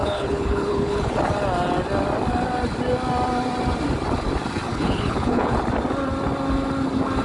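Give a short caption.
Motor scooter engine running steadily while riding, over the rush of wind on the microphone.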